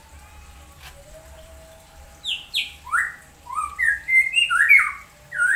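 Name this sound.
bird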